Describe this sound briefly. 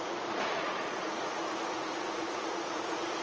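Steady, loud industrial machinery noise in a forging shop, an even rushing din with a faint steady hum and no hammer blows.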